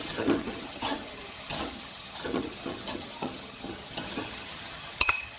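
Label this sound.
frying food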